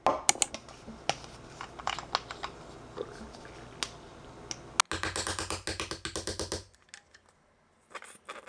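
Small plastic cosmetic tubes being handled on a desk: sharp clicks, taps and scratching as they are picked up and set down, with a burst of quick repeated strokes a bit past halfway, then a few softer ticks as sunscreen is rubbed into the hands.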